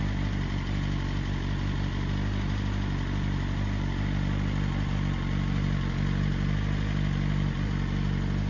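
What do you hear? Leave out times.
BMW S1000RR Gen 4's 999 cc inline-four idling steadily through a Black Widow 200 mm slip-on end can with the baffle removed, still warming up after a cold start.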